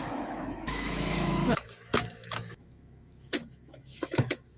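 Car seat belt webbing drawn out of its retractor with a rising whirr for about two seconds. Then several sharp clicks and clacks as the metal tongue is fitted into the buckle and latched, the loudest near the end.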